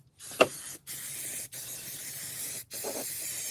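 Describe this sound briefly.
Aerosol can of rubberized undercoating spraying in a string of short and longer hissing bursts with brief pauses between.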